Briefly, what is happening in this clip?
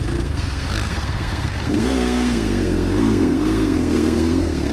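KTM SX-F single-cylinder four-stroke motocross bike engine being ridden hard, its pitch climbing and dropping over and over as the throttle opens and closes.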